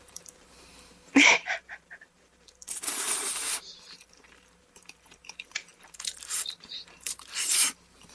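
A person slurping and chewing jjajangmyeon (black-bean-sauce noodles) in a few short noisy bursts: one sharp and loud about one and a half seconds in, a longer slurp around three seconds, and smaller ones near the end.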